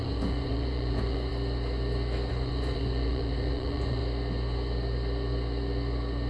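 Steady low electrical hum of room noise, with a few faint light taps and scuffles in the first few seconds as two cats tussle on carpet.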